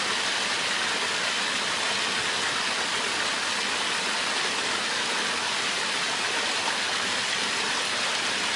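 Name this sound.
flowing water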